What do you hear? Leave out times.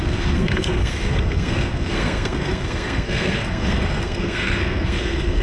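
Wind rushing over the microphone and tyres rumbling on asphalt as a bicycle rolls along a paved path, with a few sharp ticks.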